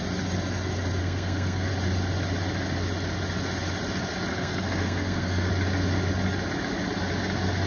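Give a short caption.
Kubota DC-70 Plus rice combine harvester's diesel engine running steadily as the machine harvests, a low even hum with a rushing mechanical haze above it, growing louder as it comes closer.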